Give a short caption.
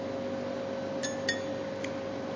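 Steady kitchen room hum with one held tone.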